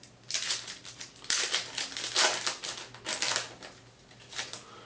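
Foil wrapper of a trading-card pack crinkling in several short rustling bursts as it is torn open by hand and the cards are pulled out.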